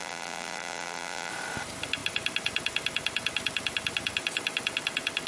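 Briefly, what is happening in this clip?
Very old laptop hard drive making strange noises as the laptop starts.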